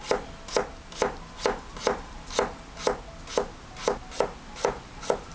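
Chef's knife slicing a halved, peeled new potato into thin slices on a cutting board: an even rhythm of knife strikes on the board, about two a second.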